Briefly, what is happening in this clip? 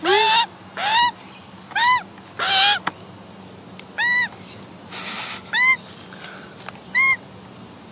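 Juvenile Australian magpie calling repeatedly at close range.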